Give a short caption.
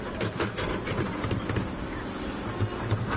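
Caterpillar excavator working, its engine running under repeated metallic clanking and rattling.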